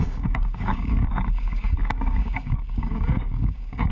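A gaffed yellowtail thrashing in the water against a boat's hull: irregular splashes and knocks over a steady low rumble.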